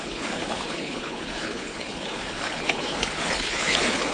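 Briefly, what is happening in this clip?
Mountain bike with Schwalbe Ice Spike studded tyres rolling along a packed snow trail: a steady rushing noise of tyres on snow mixed with wind on the microphone, with a few sharp clicks.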